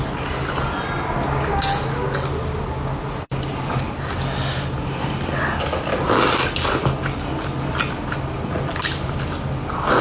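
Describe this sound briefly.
Close-up biting and chewing of soft walnut-topped cake dipped in milk: scattered small clicks and wet mouth sounds, with a few louder bites, over a steady low hum.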